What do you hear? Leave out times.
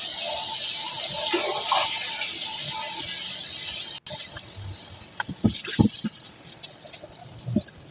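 Water at a rolling boil in a cooking pot with fried onions and whole spices, a steady bubbling hiss.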